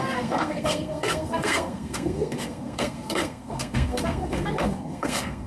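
A spatula scraping and knocking against a frying pan, irregular strokes several times a second, as a thick corned beef and potato mixture is stirred.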